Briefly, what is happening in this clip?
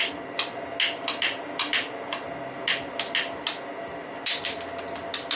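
Sharp lip pops and smacks of a cigar being puffed alight over a torch lighter.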